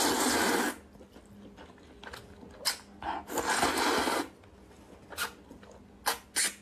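Noodles being slurped from a bowl of broth: two long, loud slurps, about half a second and three seconds in, with short sharp mouth clicks between them.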